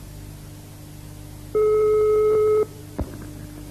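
Telephone ringback tone heard over the line: one steady tone about a second long, then a sharp click about three seconds in as the call is answered, over a faint steady line hum.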